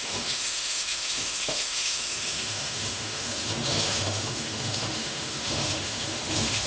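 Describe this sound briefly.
Kitchen tap running into a stainless steel sink, water splashing as mackerel fillets are rinsed by hand under the stream.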